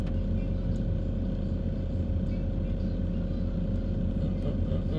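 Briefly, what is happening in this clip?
Steady low hum of a car's engine and road noise heard from inside the cabin as the car moves slowly in traffic, with a few faint ticks.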